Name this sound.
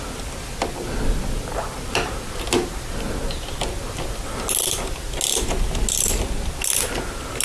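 ratchet wrench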